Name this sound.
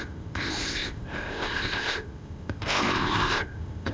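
metal file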